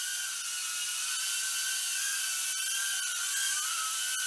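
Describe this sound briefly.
FuryBee F36 mini quadcopter flying, its four small coreless motors giving a high whine whose pitch wobbles up and down continually as the motors change speed to hold it in the air.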